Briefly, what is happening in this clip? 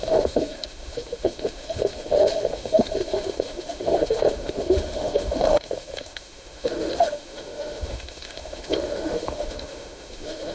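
Underwater water noise heard through a submerged camera: irregular bubbling and gurgling in uneven clusters, over a faint steady hum.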